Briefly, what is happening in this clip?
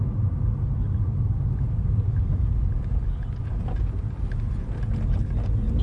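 Steady low rumble of a car's engine and tyres on the road, heard from inside the cabin while driving.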